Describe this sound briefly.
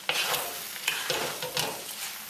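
Noodle stir-fry sizzling in a wok on high heat as a wooden spatula tosses it, scraping and knocking against the pan.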